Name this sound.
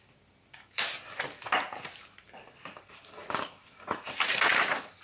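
book pages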